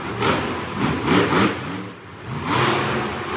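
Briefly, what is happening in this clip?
Monster truck engines revving hard in repeated short throttle bursts, over and over, during freestyle wheelies and jumps.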